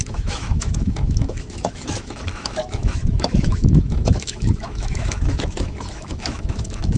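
Uneven, gusty low rumble of wind on the microphone and water moving around a small fishing boat, with scattered short clicks and knocks.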